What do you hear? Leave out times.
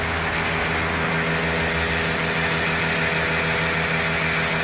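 Miniplane Top 80 paramotor, a single-cylinder two-stroke engine, running steadily with its propeller at an even, unchanging throttle.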